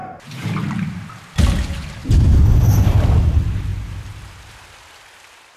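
A splash into water about a second in, followed by a louder low rushing swirl that fades away over the next few seconds.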